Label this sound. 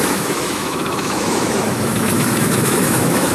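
ambient noise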